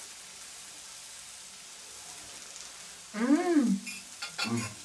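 Stir-fried noodles, shrimp and vegetables sizzling steadily in a large black grill pan over glowing embers. About three seconds in comes a short rising-and-falling vocal sound, followed by a few light clicks and knocks.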